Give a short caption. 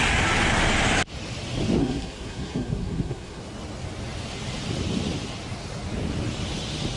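Cyclone-force wind and driving rain, a loud steady rush with wind buffeting the phone's microphone.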